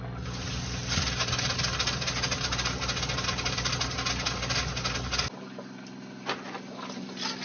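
RV fresh-water pump running with a steady, fast-pulsing hum while the kitchen faucet is open and the pump primes before water reaches the tap. It cuts off suddenly about five seconds in.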